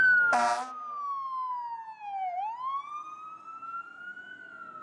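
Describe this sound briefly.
Fire truck sirens on emergency vehicles responding with lights and sirens, two or more wailing at once, each rising and falling in pitch.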